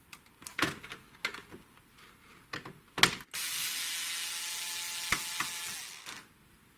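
A few light clicks of handling, then a cordless electric screwdriver runs steadily for about three seconds from around the middle, backing out a screw. A single click follows near the end.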